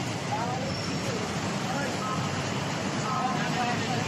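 Steady road traffic noise from a busy city street below a footbridge, with people talking faintly in the background.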